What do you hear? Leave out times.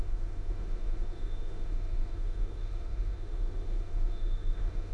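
Steady low rumble of engines on the ferry's vehicle deck, with a steady mid-pitched hum.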